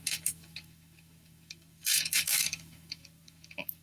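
A necklace of clear faceted plastic beads on a metal chain clicking and jingling lightly as it is handled. The clicks come in a few short clusters, the loudest about two seconds in.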